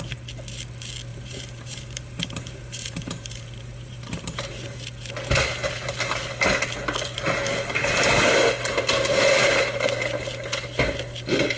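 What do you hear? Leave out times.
Monarch caterpillar chewing the edge of a milkweed leaf.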